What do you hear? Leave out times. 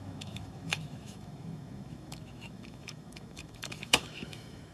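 Plastic hands being swapped on a Masters of the Universe Origins Clamp Champ action figure.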